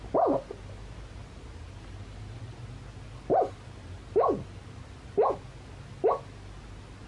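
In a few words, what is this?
dog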